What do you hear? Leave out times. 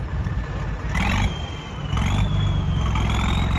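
Swaraj 855 tractor's three-cylinder diesel engine running as the tractor drives on a trial run after repairs.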